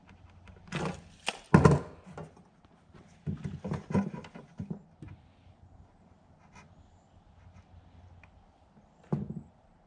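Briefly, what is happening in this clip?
A long metal straightedge knocking and clattering against a plywood sheet as it is moved and repositioned.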